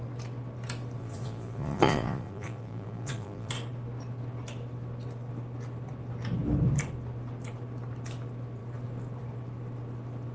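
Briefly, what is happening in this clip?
Close-up eating of a sauce-covered steak: scattered wet mouth smacks and chewing sounds, a few louder than the rest, over a steady low hum.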